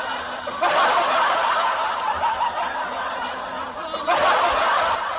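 A person laughing in breathy, rasping snickers, with fresh bursts about half a second in and again near the end.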